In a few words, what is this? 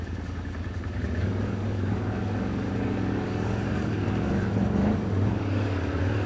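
ATV engine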